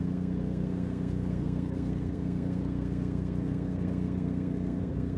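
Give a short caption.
Long-tail boat engine running at a constant speed, a steady low drone that does not change.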